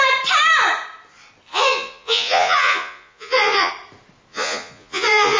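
A young girl laughing loudly in a string of short, high-pitched bursts.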